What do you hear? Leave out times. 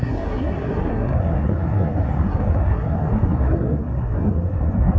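Boeing 767 airliner's twin jet engines heard as a steady, loud rushing rumble as the plane touches down and rolls out along the runway.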